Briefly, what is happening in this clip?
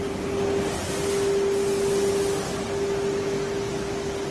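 A 9 kW air-cooled CNC router spindle running at 24,000 rpm, a steady whine near its rotation rate, over a steady rushing noise from the machine.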